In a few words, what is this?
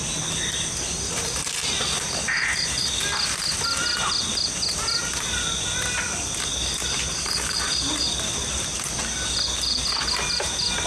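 crickets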